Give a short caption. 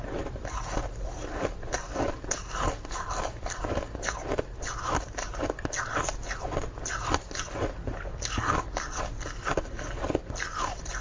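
Person biting and chewing chunks of frosty purple flavoured ice, a dense run of crisp crunches.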